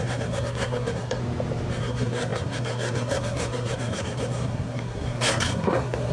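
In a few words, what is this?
scraping tool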